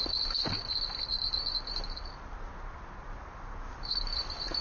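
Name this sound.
bite bell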